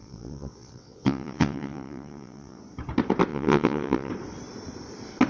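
Aerial fireworks bursting. There are two sharp bangs about one and a half seconds in, a rapid run of crackling reports around the middle, and one more bang near the end.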